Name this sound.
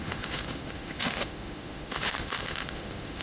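handling noise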